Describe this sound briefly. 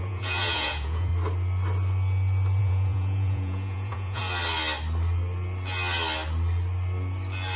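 Chicago Electric electric chainsaw chain sharpener running with a steady motor hum.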